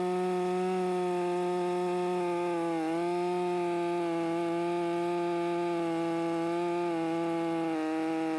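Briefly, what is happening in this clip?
Stihl MS 500i fuel-injected two-stroke chainsaw with a 36-inch bar running flat out through a big log, fed with little down pressure. The engine note holds steady with small dips in pitch now and then as the chain loads in the cut.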